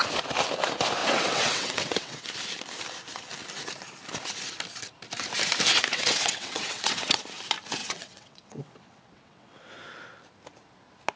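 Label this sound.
cardboard box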